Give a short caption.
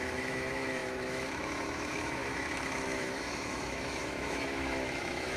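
A steady motor-like drone whose pitch wavers slightly, over a hiss.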